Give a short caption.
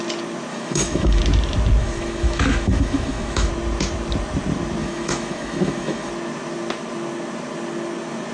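Small clicks and knocks of a 3D-printed plastic gimbal part and servo being handled and pushed to make it fit.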